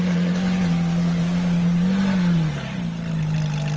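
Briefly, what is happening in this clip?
Ferrari 458 Italia's V8 engine running with a steady drone.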